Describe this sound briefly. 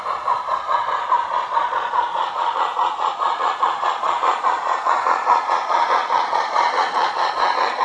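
Garden-railway model of the Harz narrow-gauge 2-10-2 tank engine 99 222 running past with a train of hopper wagons: a fast, even chuffing and its wheels rolling on the track.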